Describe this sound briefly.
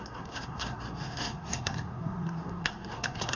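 Box-cutter blade scraping and clicking against a stainless steel thermos as it slits a heat-shrunk PET bottle sleeve off it.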